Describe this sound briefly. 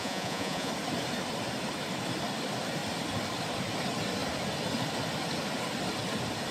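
Fast river rushing steadily through rapids, its white water breaking over boulders.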